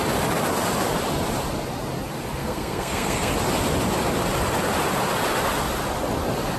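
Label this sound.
ocean waves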